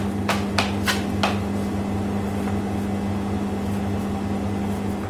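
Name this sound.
dough scraper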